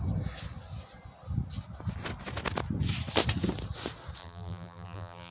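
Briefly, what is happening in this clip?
Handling noise from a handheld camera and movement on wooden decking.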